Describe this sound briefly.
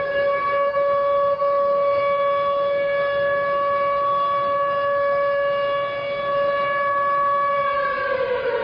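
Civil-defence air-raid siren wailing in mourning for earthquake victims.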